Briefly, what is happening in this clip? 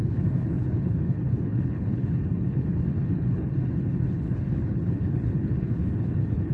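Steady cabin noise of a Boeing 737-800's CFM56-7B turbofans and rushing air, heard from a window seat over the wing as the jet climbs out after take-off. It is a loud, even, low rumble with a faint higher hum.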